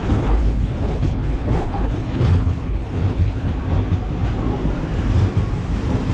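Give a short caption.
Indian Railways passenger coach rolling along a station platform, heard from its open doorway: a steady low rumble of wheels on rail with scattered faint clicks from the track.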